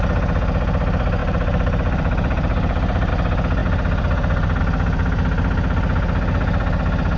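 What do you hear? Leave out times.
Fishing boat's engine running steadily at an even pace.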